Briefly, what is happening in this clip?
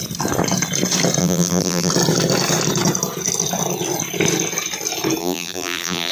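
Coffee pouring in a thin stream from a vacuum flask through a plastic funnel into a glass bottle.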